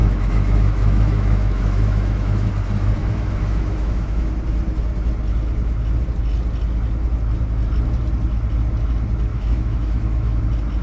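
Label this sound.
car engine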